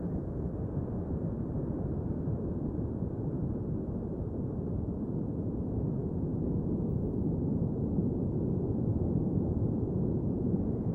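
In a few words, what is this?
tornado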